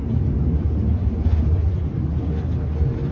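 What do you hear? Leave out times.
City bus driving along a road, heard from inside near the front: a steady low rumble of engine and road noise.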